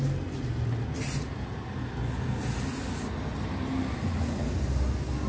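Aerosol can of nickel spray paint hissing in a short burst about a second in, over a steady low hum.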